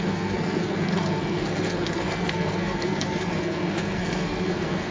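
Wave soldering machine running: a steady mechanical hum with scattered light ticks as its conveyor carries a circuit board.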